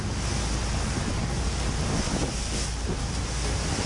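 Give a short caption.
Heavy wind buffeting the microphone aboard a moving tour boat, over a steady engine drone and rushing water.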